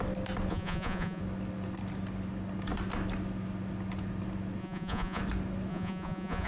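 Computer keyboard keys and mouse buttons clicking faintly in short scattered clusters, with a steady low hum underneath.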